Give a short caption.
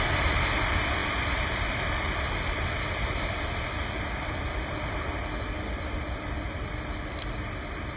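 Airbus A380's four Engine Alliance GP7200 turbofans running as the airliner rolls away down the runway. Their rushing noise fades steadily as the aircraft draws off.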